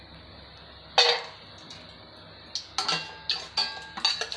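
Steel ladle knocking and scraping against a stainless steel pot while cashews are stirred in hot ghee: one sharp clink about a second in, then a quick run of ringing metal clinks from about three seconds in.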